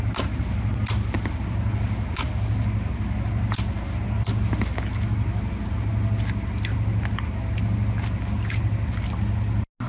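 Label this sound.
slime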